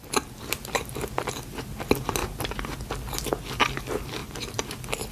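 Close-miked chewing of a mouthful of Krispy Kreme donut with the mouth closed: a steady run of small, irregular mouth clicks.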